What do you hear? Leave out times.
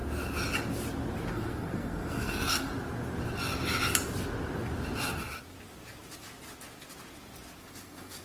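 A hand tool scraping and rubbing over rough-out leather in a run of irregular strokes, with the leather being handled.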